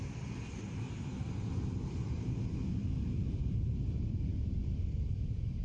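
Loud rumbling noise with a hiss from a DHL Boeing 757 freighter skidding down the runway with smoke streaming from its landing gear, swelling about a second in as the jet slews sideways.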